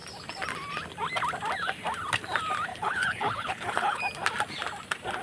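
Guinea pigs squeaking: many overlapping calls gliding up and down in pitch, starting about a second in, over scattered light clicks.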